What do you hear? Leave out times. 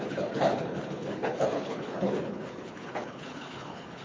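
Loaded freight cars of a long train rolling slowly past at a crawl, their wheels clicking and clattering on the rails in an uneven, continuous rumble that swells at times.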